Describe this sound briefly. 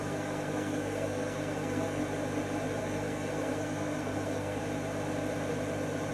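Bosch Classixx dishwasher running mid-cycle.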